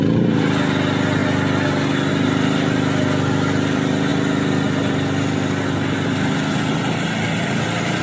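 Power tiller's single-cylinder diesel engine running steadily under load as the vehicle drives through a muddy paddy field.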